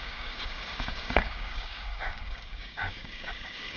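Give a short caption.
Wind on the microphone while riding down a groomed snow slope: a steady rumble and the hiss of sliding on packed snow.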